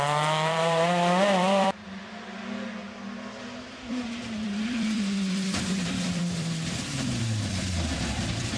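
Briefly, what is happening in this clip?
Rally car engine accelerating hard, its pitch climbing steadily.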